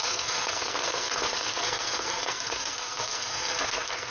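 Full-fat milk sizzling with fine crackles as it is poured into a hot frying pan over bread toasted in butter. The sizzle is strongest as the pour begins and eases a little later on.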